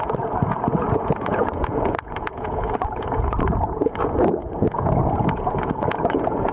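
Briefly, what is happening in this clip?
Shallow surf heard underwater: a steady, muffled rushing and surging of water over rocks, with constant crackling and clicking.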